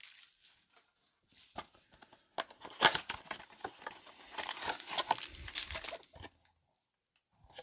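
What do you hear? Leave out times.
Plastic shrink wrap and foil trading-card packs crinkling and tearing as a blaster box of cards is unwrapped and a pack is ripped open.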